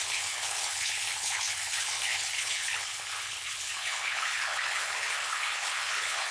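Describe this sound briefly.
Water running steadily from a pipe into a large stainless-steel dough-mixer bowl, a constant splashing hiss.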